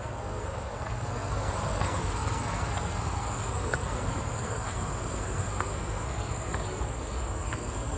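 A steady, high-pitched chorus of insects shrilling in the roadside vegetation, over a constant low rumble and a few faint light ticks.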